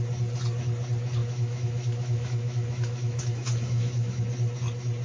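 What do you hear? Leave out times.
Eating sounds from someone tearing and chewing roast chicken by hand, heard as scattered sharp clicks and smacks. Under them runs a steady low mechanical hum.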